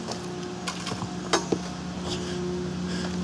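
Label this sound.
machinery hum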